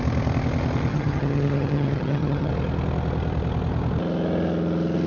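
Light bush plane's piston engine and propeller running as it taxis on a gravel airstrip, a loud, steady pulsing drone; the engine note changes about four seconds in.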